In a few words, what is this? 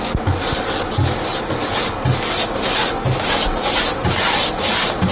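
vacuum cleaner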